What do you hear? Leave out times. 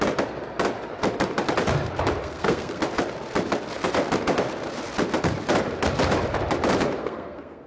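Fireworks display's closing barrage.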